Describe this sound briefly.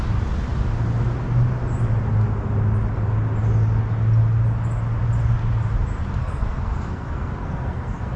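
Wind blowing steadily.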